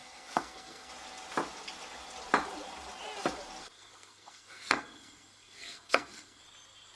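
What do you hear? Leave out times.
Kitchen cooking sounds.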